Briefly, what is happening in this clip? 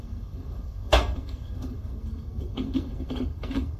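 Scattered light clicks and taps as the fitting of a pumpkin keg tap is screwed onto its spout by hand inside a hollowed pumpkin.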